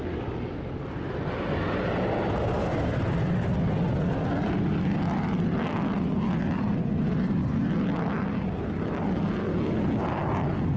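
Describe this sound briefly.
The twin afterburning turbofan engines of an F-15J fighter at high power in a tight display turn, a loud continuous jet noise.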